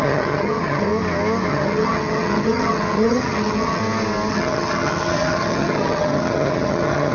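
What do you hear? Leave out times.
Snowmobile engine held at a steady high pitch with small wavers, as the sled skims across open water, with a hiss of water spray over it.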